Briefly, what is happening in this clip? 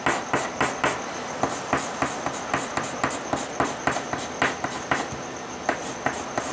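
Colouring strokes on paper.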